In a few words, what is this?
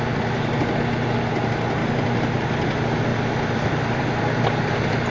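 vehicle engine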